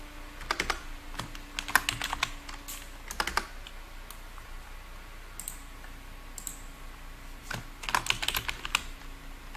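Typing on a computer keyboard: irregular clusters of keystrokes with short pauses between them, over a faint steady hum.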